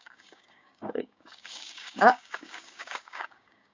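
Tissue paper crinkling and rustling as it is pulled out of a miniature toy purse, starting about a second in and stopping a little after three seconds.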